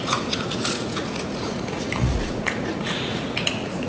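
Mouth chewing a crispy breaded fried chicken wing: many small crunches and crackles, with a dull thump about two seconds in.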